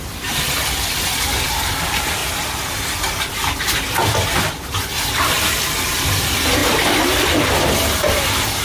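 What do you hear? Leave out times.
Kitchen tap running into the sink, with a few knocks and clatters of things being handled.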